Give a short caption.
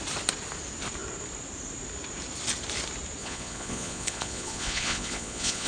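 Footsteps and rustling through grass and brush, with a few sharp snaps.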